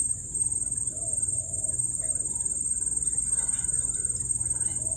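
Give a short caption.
Steady high-pitched insect drone, one unbroken whine, with a few faint scattered clicks over it.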